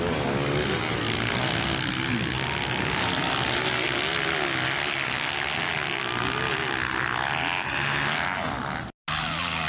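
Motocross bike engines revving up and down as riders race around a dirt track, the pitch rising and falling with the throttle. The sound cuts out for a moment near the end.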